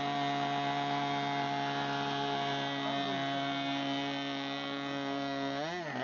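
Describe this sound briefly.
MVVS model aircraft engine in a radio-controlled Messerschmitt Bf 109 running at high revs.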